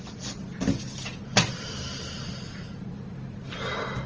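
Paper sheets being slid and shuffled by hand across a glass tabletop, with a few sharp knocks on the glass; the sharpest comes about one and a half seconds in. A steady low hum runs underneath.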